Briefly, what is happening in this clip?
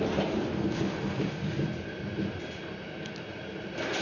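Train running from inside its front end, with a steady running hum.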